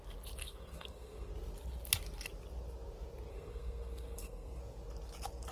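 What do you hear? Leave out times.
Mora 711 knife cutting and scraping through flesh, cartilage and bone of a pig head on a wooden board, giving irregular crunching and crackling clicks.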